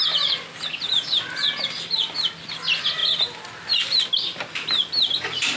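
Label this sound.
chicks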